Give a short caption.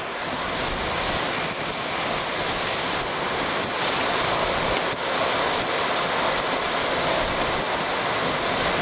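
High straight-line winds and heavy driving rain.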